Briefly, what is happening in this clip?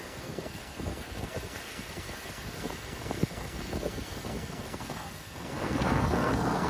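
Small sea waves splashing and washing over a large plastic pipe lying in the shallows, with wind buffeting the microphone.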